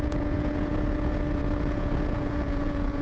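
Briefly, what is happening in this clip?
Sportbike engine running at a steady cruise, its pitch slowly sinking.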